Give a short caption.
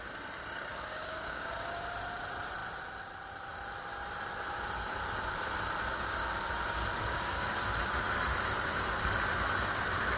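A CRG rental kart's 270 cc engine running hard on track, heard onboard with wind noise over the action camera's microphone.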